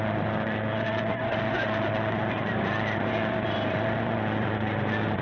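Motorboat engine running at a steady speed while the boat is underway: a loud, even drone that holds one pitch throughout.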